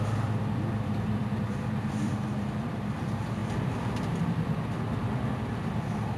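Mercedes-Benz Citaro C2 city bus standing with its engine idling: a steady low hum.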